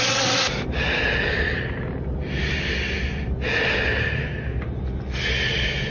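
A person breathing heavily, about four long breaths with short pauses between them, over a low steady hum. A louder noisy sound cuts off suddenly under half a second in.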